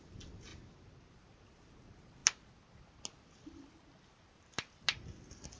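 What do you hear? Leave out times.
Bubble wrap being popped by hand, bubble by bubble: about seven sharp pops at irregular intervals.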